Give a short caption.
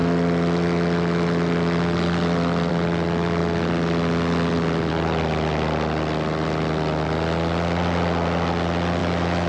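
Paramotor engine and propeller running steadily.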